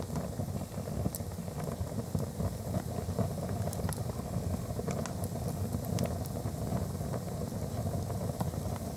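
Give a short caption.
Fire on a fireplace grate burning a pair of canvas plimsolls: a steady low rush of flame with scattered sharp crackles and pops, two of them louder than the rest.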